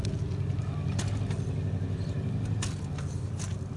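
A car engine running steadily close by, easing off a little near the end, with a few light clicks over it.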